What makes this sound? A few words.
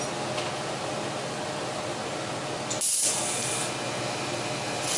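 TIG welder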